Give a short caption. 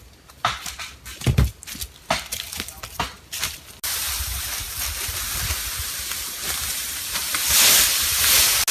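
Sharp snaps and crackles of footsteps on dry leaf litter and twigs.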